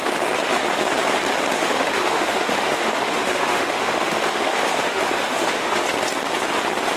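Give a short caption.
Steady rain falling on lake water and a wooden deck: an even hiss dotted with a dense patter of individual drops.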